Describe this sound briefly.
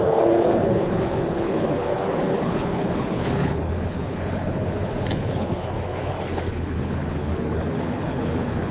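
Road traffic passing on the busy street below the bridge, a steady rush of cars.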